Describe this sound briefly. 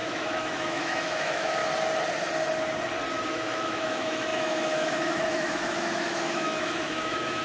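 Corded electric floor-scrubbing machine running steadily on a wet hardwood floor, its motor giving a constant hum with a whine that swells and fades slightly.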